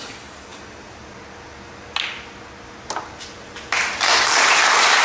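A few sharp clicks of snooker balls, then audience applause starting about three and a half seconds in, the loudest sound.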